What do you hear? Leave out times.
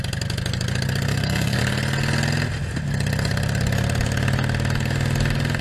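Motorcycle engine running at idle.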